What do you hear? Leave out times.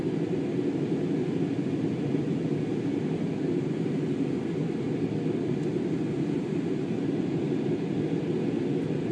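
Cabin noise of an Airbus airliner in flight, heard from a window seat: the steady, unchanging drone of the jet engines and airflow, deepest and strongest in the low range, with a faint steady high tone above it.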